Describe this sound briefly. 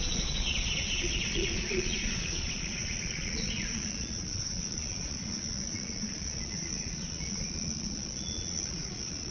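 Steady high-pitched drone of a forest insect chorus, with a few louder chirping bursts.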